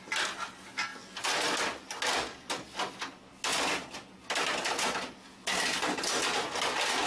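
Plastic top covers of an office printer being fitted back on: a series of clattering knocks and scrapes as the panels are set down, slid and pressed into place.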